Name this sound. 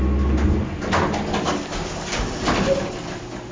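elevator pump motor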